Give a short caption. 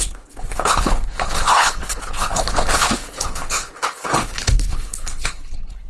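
Plastic and foil wrapping being torn and crinkled by hand as a trading card box and its packs are opened, with cardboard and cards rustling. The crinkling comes in irregular spells with a few short pauses.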